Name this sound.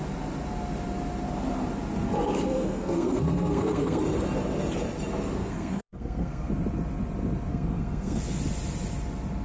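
towing locomotive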